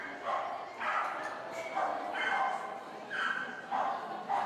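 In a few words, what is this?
dog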